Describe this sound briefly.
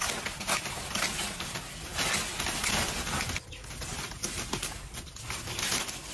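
Dry dead leaves and stalks crackling and rustling irregularly as they are pulled from plants and handled by hand.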